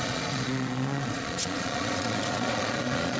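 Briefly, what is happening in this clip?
A motor vehicle's engine running nearby.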